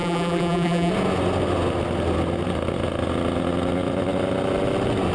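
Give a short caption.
Racing kart engine heard from on board the kart, running hard throughout. Its pitch rises and falls again and again as it revs up and drops off through the laps.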